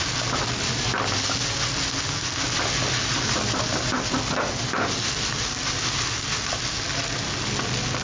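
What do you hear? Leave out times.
Fried rice sizzling in a nonstick frying pan over a gas flame while a stainless steel ladle stirs and scrapes through it. Frequent sharp clacks of the ladle against the pan sound over the steady sizzle.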